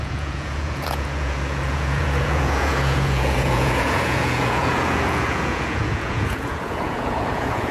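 Road traffic: a car passing on the street, its tyre and engine noise growing to its loudest about three and a half seconds in and then fading away over a steady low rumble.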